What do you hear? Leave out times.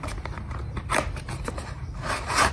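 Small cardboard boxes being handled and opened, with a few sharp clicks and short scrapes of card.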